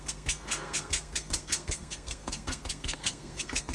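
Paintbrush bristles dabbing and scrubbing on embossed foam-board cobblestones, a faint run of short scratchy strokes about four or five a second, as paint is worked on sparingly to mottle the stones.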